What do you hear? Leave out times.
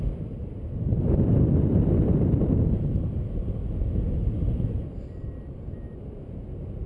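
Wind buffeting the microphone of a paraglider pilot's camera in flight.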